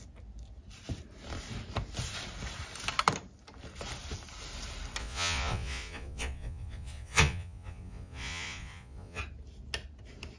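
Fingers handling a LEGO brick model car: small plastic clicks, taps and rubbing of bricks and rubber tyres, with a sharper click about seven seconds in as the loudest sound.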